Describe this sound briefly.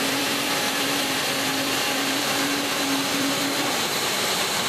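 Amada HPSAW310 CNC bandsaw cutting through an 8-inch diameter 1045 steel round bar under coolant: a steady hiss with a held tone.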